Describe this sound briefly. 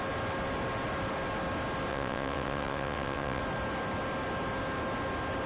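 Steady drone of a small aircraft's motor and propeller picked up by an onboard camera, with heavy wind rush over the microphone. A constant whine runs through the noise and creeps slightly up in pitch.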